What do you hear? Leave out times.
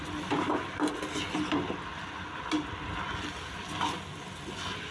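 Rice being stirred into frying vegetables in a pan with a metal slotted spoon: the spoon scrapes and knocks against the pan over a steady low sizzle.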